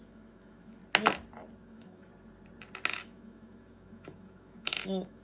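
Small metal clinks from a metal pin being handled and tested: a sharp click about a second in and a brighter clink about three seconds in.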